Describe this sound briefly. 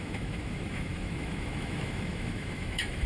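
Jeep Wrangler engine running low and steady as it crawls slowly over rock, heard from a short distance.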